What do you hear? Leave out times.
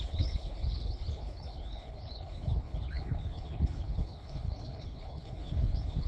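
Gusts of wind buffeting the microphone.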